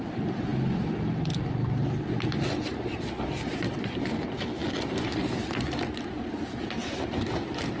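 Hard chunks of roasted nakumat clicking and knocking together as a hand rummages through them in a sack, with light rustling of the sack, over a steady low background rumble.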